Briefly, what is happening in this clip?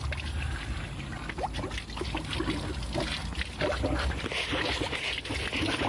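Spring water running continuously from a plastic pipe outlet and splashing onto wet rocks, with many small gurgling plinks.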